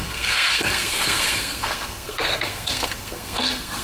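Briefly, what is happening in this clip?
Irregular metal clunks, knocks and scrapes, about eight in all, as a long-handled wrench is fitted and worked around the front crankshaft pulley of a 1966 Ford Falcon engine.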